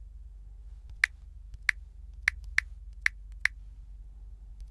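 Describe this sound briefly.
Smartphone dial-pad key sounds: a short, sharp click for each digit tapped, dozens of them in quick uneven runs.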